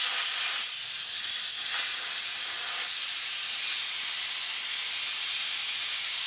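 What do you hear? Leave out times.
High-pressure compressed air hissing out through a hand-opened valve as the pressurized line is vented.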